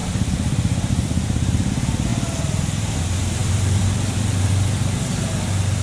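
Small motorcycle and scooter engines running as the bikes ride through floodwater, with water washing around their wheels. A steady low engine hum holds through the second half.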